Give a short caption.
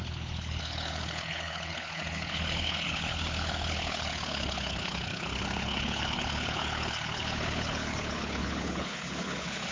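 John Deere tractor diesel engine running steadily while pulling a rotary tiller through a flooded paddy field.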